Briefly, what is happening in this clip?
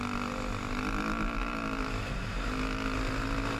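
Yamaha dirt bike engine under hard acceleration at trail speed, heard close from the rider's helmet; its pitch climbs and drops again and again as the rider shifts up through the gears and rolls off.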